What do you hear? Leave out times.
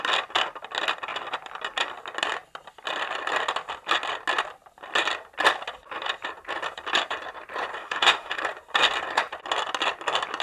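Pool balls clacking and rattling against each other in a rack as hands rub and shuffle them.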